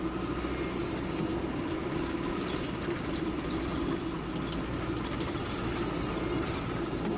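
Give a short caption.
KA Mataram express passenger train running at speed, heard from inside the coach: a steady rumble of wheels on rails with an even hum.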